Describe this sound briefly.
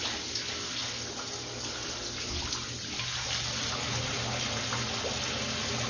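Handheld shower sprayer running steadily into a bathtub, the spray splashing into standing dirty water.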